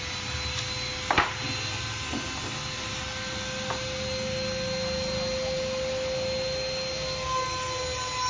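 An electric power tool's motor running with a steady whine that sags slightly in pitch near the end, with a few sharp wooden knocks, the loudest about a second in.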